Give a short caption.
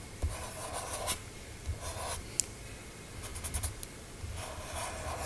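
Fine-point Sharpie permanent marker drawing short strokes on polypropylene film paper.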